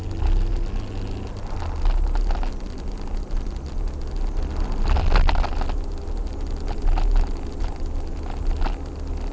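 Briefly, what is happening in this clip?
Car driving, heard from inside the cabin: a steady low engine and road rumble. A few short knocks or rattles come through it.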